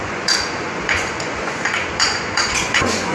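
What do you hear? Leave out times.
Wooden spoon knocking against a ceramic plate to tip spices and cornflour into a glass bowl.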